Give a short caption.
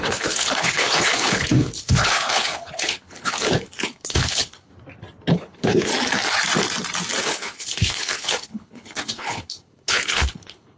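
Foil-wrapped trading card packs crinkling and rustling as they are pulled from a cardboard hobby box and set down.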